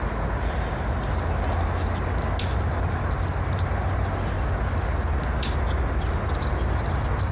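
CN freight train rolling past: a steady low rumble of the train moving on the rails, with a few sharp clicks.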